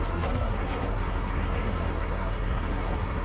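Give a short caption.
Diesel engines of forestry machines running steadily, a winch machine close by and a harvester working below.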